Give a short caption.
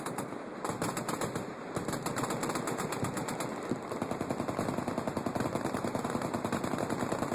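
Many machine guns firing full-auto at once from a firing line, a dense unbroken barrage of shots.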